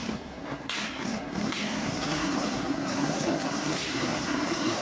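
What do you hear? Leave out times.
An engine running.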